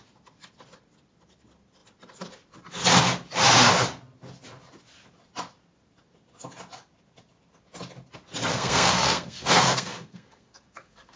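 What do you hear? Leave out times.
Hand work on a 6 mm midgauge knitting machine: metal latch needles clicking and a transfer tool scraping against them as stitches are moved.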